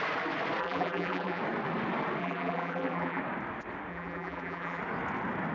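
Blackburn Buccaneer jet passing low overhead, its twin jet engines loud with a rushing rumble; from about halfway through the hiss thins out as the aircraft draws away.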